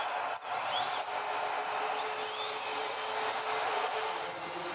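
Electric drive and hydraulics of a radio-controlled Liebherr 566 wheel loader model working, a steady mechanical whirring and grinding with a couple of short rising whines. There is a brief drop about half a second in.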